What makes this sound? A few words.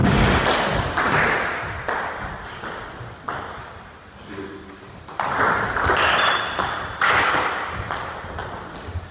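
table tennis ball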